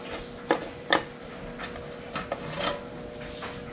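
Handling of a quad engine's clutch side cover and parts: two light knocks about a second in, then soft rubbing and a few small clicks, over a faint steady hum.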